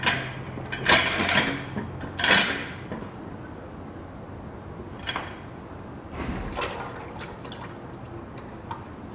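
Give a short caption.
Lower oil pan of a Nissan Qashqai's 2.0 petrol engine being broken free of its sealant and pulled down.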